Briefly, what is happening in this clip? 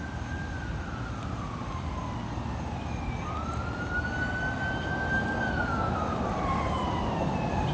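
An emergency vehicle siren wailing.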